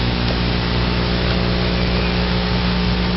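Steady electrical mains hum over a low hiss, with no other sound standing out.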